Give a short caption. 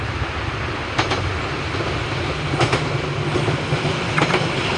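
Kyoto Tango Railway 'Tango Explorer' diesel train approaching and passing close by, its diesel engine running with a low drone that grows louder.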